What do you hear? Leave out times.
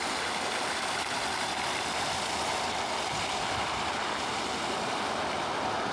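Water gushing from a pipe over the edge of a black plastic pond liner and splashing down onto it: a steady rushing hiss.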